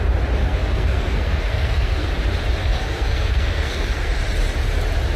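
Winter wind blowing through eastern white pine trees, a steady rushing hiss in the needles over a low rumble of wind buffeting the microphone.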